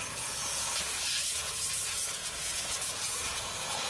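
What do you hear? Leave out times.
Water from a garden hose running steadily into the 4.0 engine block through the open thermostat housing, flushing out the old coolant.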